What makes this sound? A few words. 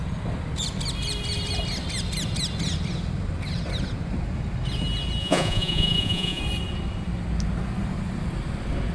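parakeet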